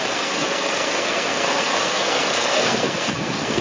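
Wind buffeting the microphone over the steady running of a waiting lorry's idling diesel engine. The wind gusts more strongly in the last second or so.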